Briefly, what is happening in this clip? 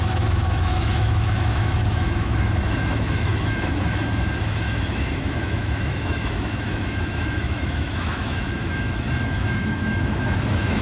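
A diesel freight train approaching with its air horn sounding a steady chord.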